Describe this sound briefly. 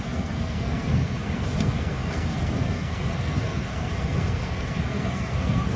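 Steady low rumble of a TEMU2000 Puyuma tilting electric multiple unit running at speed, heard inside the passenger cabin.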